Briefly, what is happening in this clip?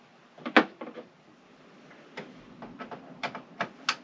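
Irregular clicks, taps and knocks of a wire and hand tools against the metal of a main breaker panel as a neutral conductor is worked onto the neutral bar.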